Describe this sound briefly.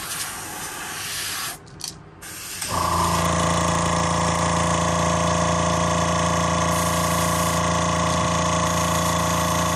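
Airbrush hissing as it sprays candy paint onto a lure.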